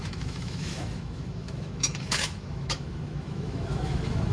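A few sharp metal clinks about two to three seconds in, as a long steel tool knocks against a Honda Click 125 engine's crankcase during reassembly, over a steady low hum.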